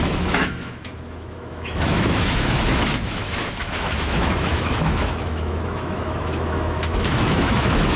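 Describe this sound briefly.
Grapple loader's engine and hydraulics running steadily with a whine, while the grapple handles scrap metal and drops it into a steel truck bed.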